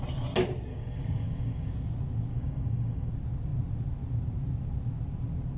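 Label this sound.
gunshot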